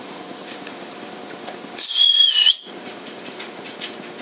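A single short, high whistle about two seconds in, wavering slightly in pitch and lasting under a second, over a faint steady hum.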